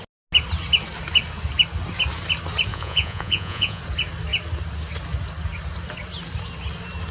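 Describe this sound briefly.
Birds calling.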